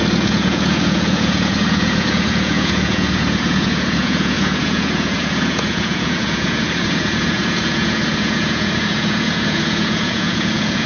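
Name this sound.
car engine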